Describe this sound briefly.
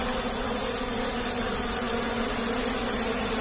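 Many Africanized honeybees buzzing steadily as they forage for pollen on a licuri palm's flower clusters.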